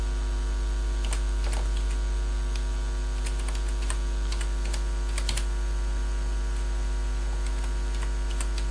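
Computer keyboard keys clicking as an email address is typed, in scattered irregular runs of taps, over a steady low mains hum.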